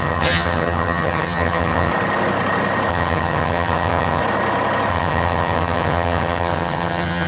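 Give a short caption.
Heavy diesel truck engine sound running steadily.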